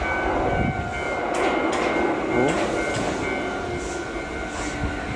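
Shizuoka Railway electric train pulling into the platform and slowing, with a steady high-pitched squeal over the running rumble and a few sharp clacks from the wheels.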